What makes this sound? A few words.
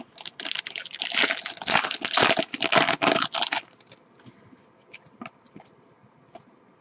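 card wrapper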